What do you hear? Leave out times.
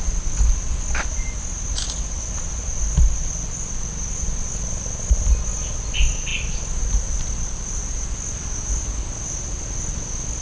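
A steady high-pitched insect buzz over low wind rumble, with a few soft thumps.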